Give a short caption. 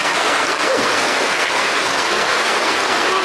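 Shallow, rocky mountain stream rushing steadily.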